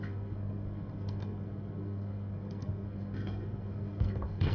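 A computer keyboard clicking a few scattered times over a steady low hum, then a cluster of louder knocks near the end.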